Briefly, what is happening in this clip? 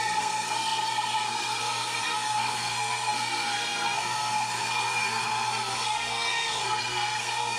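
Craftsman radial arm saw running steadily and rip-cutting lengthwise along a long wooden board, the blade in continuous cut.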